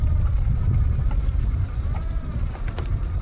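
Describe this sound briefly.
Wind buffeting the microphone as a low, fluctuating rumble, with small splashes and knocks of water against a kayak hull.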